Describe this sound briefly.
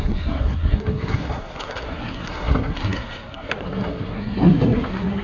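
Wind buffeting the microphone over water lapping against a small boat's hull, with scattered short clicks and knocks.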